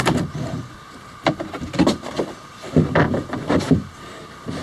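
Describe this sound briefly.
A cured fiberglass kayak shell being pried off its waxed mold with a wooden stick: irregular cracks and creaks as the layup pulls loose from the mold.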